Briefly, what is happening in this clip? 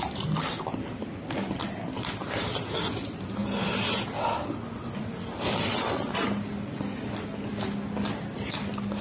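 Someone chewing and eating a pork dish.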